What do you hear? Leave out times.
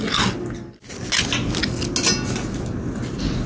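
Crisp papad (poppadom) being bitten and chewed close up, crunching in short crackles.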